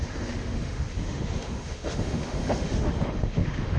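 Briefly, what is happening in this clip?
Wind buffeting the microphone of a mountain bike's handlebar-mounted camera as the bike rolls fast over a dirt trail, with tyre noise and frequent short clicks and rattles from the bike over bumps.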